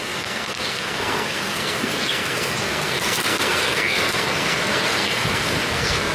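Garden ambience: a steady, even hiss with a few faint bird chirps and some soft clicks.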